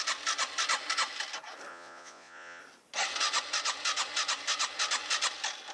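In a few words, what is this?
motorcycle starter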